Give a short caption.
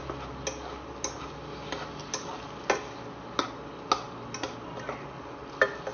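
Meat, potatoes and carrots sizzling in a nonstick pan.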